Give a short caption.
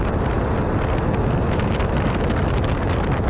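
Wind buffeting the microphone over a 70 hp tiller outboard running steadily at full speed on an inflatable race catamaran, a constant loud roar.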